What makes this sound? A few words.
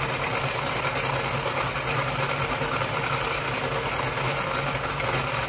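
sewing machine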